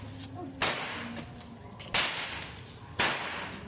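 A long braided pecut (Javanese jaranan whip) is swung and cracked three times, about a second apart. Each crack is sharp and trails off briefly.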